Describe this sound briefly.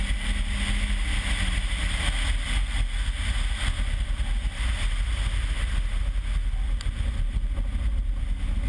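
Toyota RAV4's turbocharged 3S-GTE four-cylinder engine pulling at speed, its pitch holding, dropping and rising again as the driver works the throttle and gears, over the constant hiss of tyres ploughing through slush and water on ice.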